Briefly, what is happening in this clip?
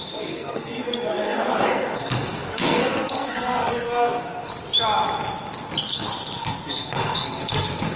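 Basketball being dribbled and bouncing on a hardwood gym floor during play, with the short high squeaks of players' shoes on the court.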